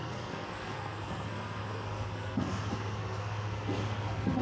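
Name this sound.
body fall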